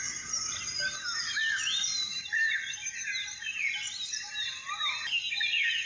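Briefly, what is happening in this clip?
Dense chorus of many small birds chirping and calling over one another throughout.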